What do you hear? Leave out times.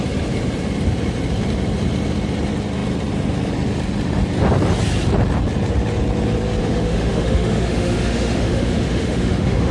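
Vintage Vespa scooter's two-stroke single-cylinder engine running steadily under way.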